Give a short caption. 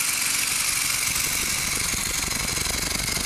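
Homemade single-cylinder steam motorcycle engine running on compressed air, its rods and crank turning the rear wheel and belt-driven car alternators; this is the first running-in of the rebuilt engine. The sound changes abruptly several times.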